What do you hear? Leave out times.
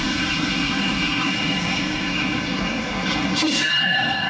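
A diesel freight train passing slowly.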